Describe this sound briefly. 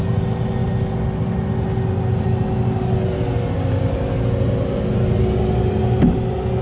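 A vehicle engine running steadily.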